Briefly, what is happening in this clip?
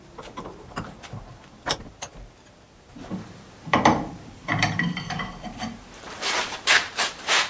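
Bursts of metallic clicking, rattling and scraping from a steel gear shift lever being handled and worked in a bench vise, in several separate spells with quiet gaps between.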